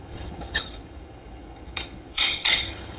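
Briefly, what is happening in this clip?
Clear plastic magnetic one-touch card case being handled and snapped shut: a few faint taps.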